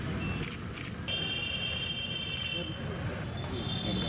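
Road traffic noise with a steady high-pitched tone, held for about two seconds from just over a second in.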